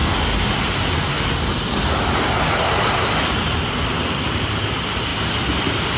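Italian ceramic-plunger pressure-washer pump running under load, its gun firing a high-pressure water jet onto concrete: a steady hiss of spray over the machine's hum, swelling a little about two and a half seconds in.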